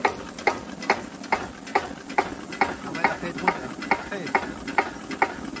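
Cunewalder single-cylinder, hopper-cooled diesel engine idling very slowly, a sharp, even knock about two and a half times a second. Washers are fitted in the injection pump's idle setting to bring the idle speed down.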